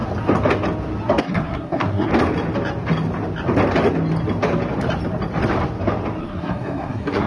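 Komatsu hydraulic crawler excavator running as its boom and bucket are raised and lowered: a steady low engine drone under the hydraulics, with frequent short knocks and clanks.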